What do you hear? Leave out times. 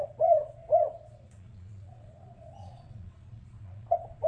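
Spotted dove cooing.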